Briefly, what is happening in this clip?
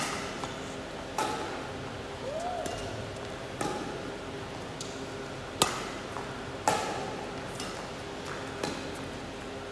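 Badminton rackets striking a shuttlecock: about six sharp, irregularly spaced hits.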